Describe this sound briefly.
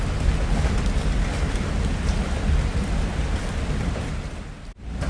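Steady rain falling, an even hiss with a low rumble underneath.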